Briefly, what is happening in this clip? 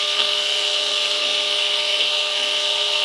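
DeWalt radial arm saw running steadily with a constant motor whine while crosscutting a wooden board to square up its ends.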